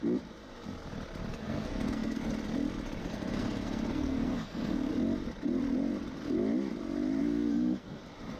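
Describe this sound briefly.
Dirt bike engine revving hard and unevenly under load, its pitch swinging up and down quickly as the throttle is worked.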